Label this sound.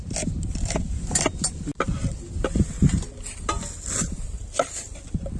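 chopping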